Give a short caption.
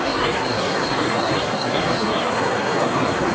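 Running water flowing steadily, with birdsong over it.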